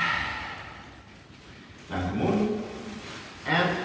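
Speech only: a few short spoken utterances from the two people, with pauses between.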